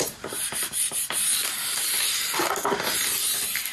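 Scoring stylus drawn along a groove of a scoring board, creasing a cardstock panel: a faint, scratchy rub starting about a second in.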